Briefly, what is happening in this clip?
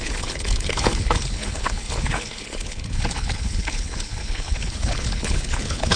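Mountain bike descending a rough dirt trail at speed: steady wind rumble on the microphone, with the tyres rolling over dirt and rocks and the bike rattling and knocking over bumps.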